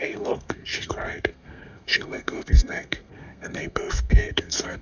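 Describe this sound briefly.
A man whispering close to the microphone.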